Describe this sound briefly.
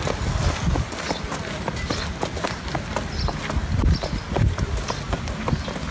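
Hooves of a Thoroughbred horse at a walk.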